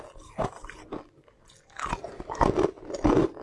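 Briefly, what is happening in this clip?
Close-miked biting and crunching of small, hard, white ring-shaped sweets, with chewing.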